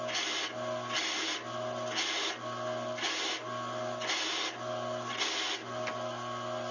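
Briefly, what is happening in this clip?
Drill press running with a ring-shaped hole cutter boring through a steel saw blade.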